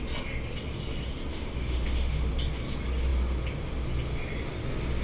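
Whole tempering spices (bagara) frying in hot oil in a kadai: a steady hiss with scattered faint crackles.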